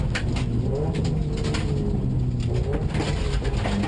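Subaru STI rally car's turbocharged flat-four engine heard inside the cabin, falling in pitch as the car slows hard from about 60 to 30 mph for a tight right-hand corner on gravel, with a short rise in pitch near the end. Gravel clicks and knocks against the car's underside throughout.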